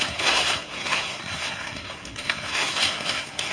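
Clear plastic packaging crinkling in irregular bursts as it is handled and pulled open.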